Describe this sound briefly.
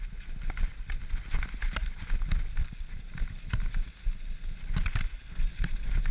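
Mountain bike descending a snowy, muddy trail: wind rumbling on the microphone, tyres hissing through snow and mud, and the bike rattling and knocking irregularly over bumps.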